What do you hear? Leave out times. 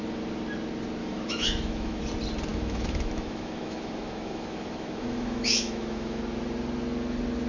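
Caged lovebirds giving short, high chirps and squeaks now and then.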